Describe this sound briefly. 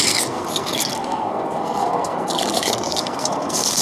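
Parchment paper crinkling and rustling in irregular bursts as pizza dough sandwiched between two sheets is handled, over a steady rushing background.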